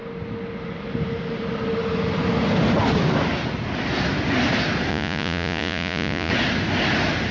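EuroCity passenger train passing through a station at speed: the approaching train grows louder to a peak as the locomotive goes by about two and a half seconds in, then the coaches rush past with their wheels clattering in a regular rhythm of about two beats a second.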